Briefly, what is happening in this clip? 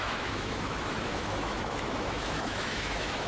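Sea waves washing onto a sandy shore.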